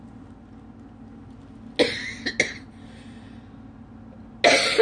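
A woman coughing: two coughs about one and a half seconds in, then two more near the end. The cough comes from the viral illness she is still fighting.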